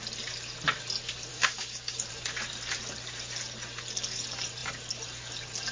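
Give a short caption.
Steady running water flowing into an aquaponics fish tank and its drain, over a steady low hum. Scattered clicks and rustles come from a clear plastic hose being zip-tied inside a plastic bucket.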